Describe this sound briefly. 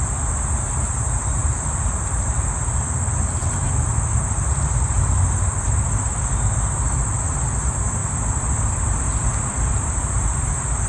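Insects droning in one steady, high-pitched band without a break, over a low, even rumble.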